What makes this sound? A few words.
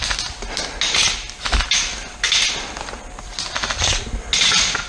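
brush rustling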